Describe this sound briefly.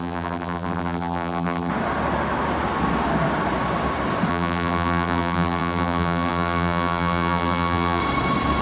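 Forchbahn metre-gauge electric train pulling into the platform and braking to a stop, growing louder as it approaches, with a steady high whine. Just before it halts there is a short burst of wheel and brake squeals, which cut off as the train comes to rest.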